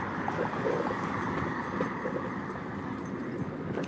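Steady rolling rumble of a dog-drawn rig's wheels on pavement, mixed with wind on the microphone as the husky team pulls it along, with a few faint ticks.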